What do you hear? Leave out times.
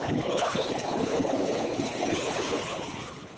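Small waves lapping on a sandy shore, washing up and drawing back.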